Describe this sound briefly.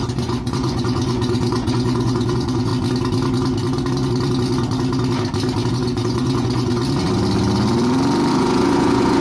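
Yamaha 200 hp outboard motor running with its cowling off: it idles steadily.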